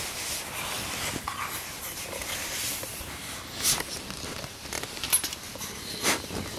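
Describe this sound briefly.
Wooden box turkey call being stroked, giving a run of irregular, raspy scraping calls, mixed with the rustle of camouflage fabric and the camera being handled.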